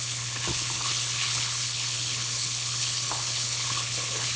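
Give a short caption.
Bacon sizzling as it fries in a pot, stirred with a spatula, with a few light clicks of the spatula against the pot and a steady low hum underneath.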